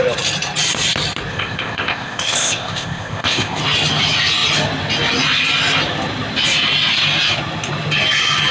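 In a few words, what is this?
drill press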